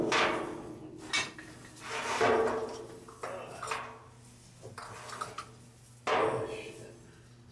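Black steel pipe fittings clanking and clinking together as they are handled, a series of about six separate knocks that each ring briefly; the loudest come at the start and about six seconds in.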